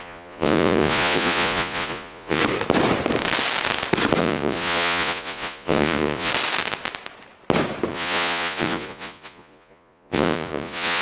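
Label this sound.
firework battery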